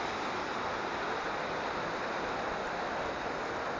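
Water pouring over a canal lock gate: a steady, even rush.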